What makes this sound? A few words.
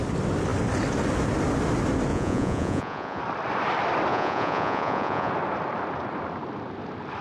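ocean waves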